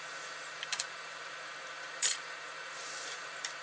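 The glued plastic side cover of a Sony Bloggie MHS-CM5 camcorder being prised off its body, its glue softened by hot air: a couple of sharp clicks about a second in, then a louder snap a little after two seconds, and a last faint click near the end, over a steady hum.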